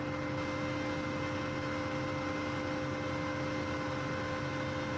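Steady electrical hum and fan whir from an idling Vevor 210A TIG welder, holding a few even tones with no change.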